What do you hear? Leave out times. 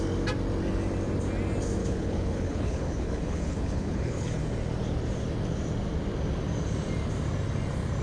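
Onboard sound of a Honda Scoopy scooter under way in city traffic.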